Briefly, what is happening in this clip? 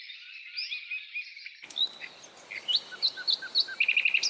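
Small songbirds singing, with phrases of quick, repeated trills and chirps again and again.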